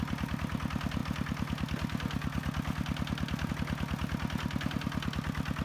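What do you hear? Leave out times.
Two-wheel walking tractor's single-cylinder diesel engine running steadily under load with a fast, even firing beat as it drives its cage wheels and plough through flooded paddy mud.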